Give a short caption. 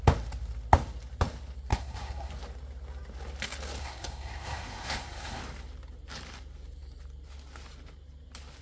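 Dry palm leaves rustling and crackling as they are handled.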